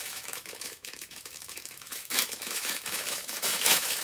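Clear plastic packaging crinkling as it is handled and torn open by hand, with louder crinkling bursts about two and a half seconds in and again near the end.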